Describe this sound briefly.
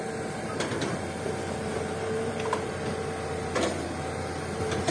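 Diesel engines of a hydraulic excavator and a dump truck running steadily, with a steady whine over a low hum.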